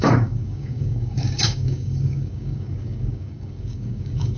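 A few sharp clicks and light ticks as a thin metal pick tool is picked up and worked against the small plastic tank part of a disposable vape. There is a louder click about a quarter second in and another about one and a half seconds in, over a steady low hum.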